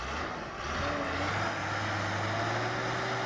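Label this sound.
tractor engine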